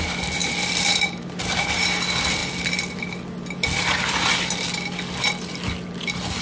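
A spoon stirring frozen corn, peas, diced chicken and cream of chicken soup in a stoneware slow-cooker crock, scraping and rattling against the crock in repeated strokes about once a second.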